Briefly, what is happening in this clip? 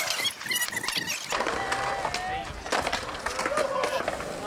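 Skateboards on a concrete skatepark: wheels rolling, with sharp pops and board slaps.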